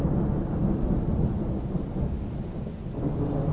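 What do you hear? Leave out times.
Long rolling thunder over steady rain.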